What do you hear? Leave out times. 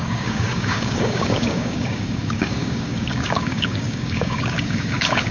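Hands splashing and squelching in shallow muddy water while groping for fish, heard as scattered short splashes.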